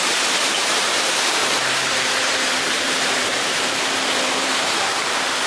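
Steady rushing noise that changes abruptly about two seconds in, after which a faint steady hum sits under it.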